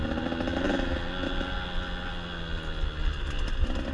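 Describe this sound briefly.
Dirt bike engine running under way, its pitch rising and falling as the throttle opens and closes over a rough grass trail. A low rumble on the helmet-camera microphone and occasional short knocks from bumps run underneath.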